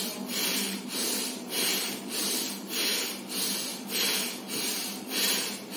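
A man doing Bhastrika (bellows breath) pranayama: rapid, forceful breaths in and out, an even rhythm of short rushes of air about twice a second.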